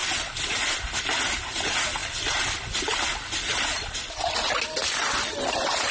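Water splashing in irregular dashes as buckets of it are thrown out of a pond being bailed, with louder splashes in the last couple of seconds.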